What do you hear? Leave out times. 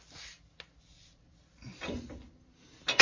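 Steel track bar being worked loose from its mount under a Ford F-250 and pulled free by hand: irregular metal clunks and knocks with some scraping.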